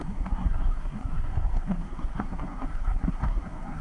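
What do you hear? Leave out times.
Wind buffeting a helmet-mounted camera on a fast downhill mountain-bike run, with the bike's tyres and frame rattling and knocking over a rough dirt trail.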